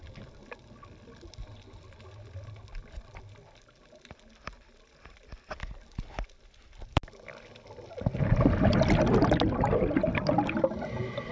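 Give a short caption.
Scuba diver breathing through a regulator underwater.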